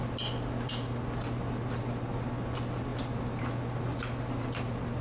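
Close-miked mouth sounds of chewing: about ten soft, wet clicks and smacks, roughly half a second to a second apart, over a steady low hum.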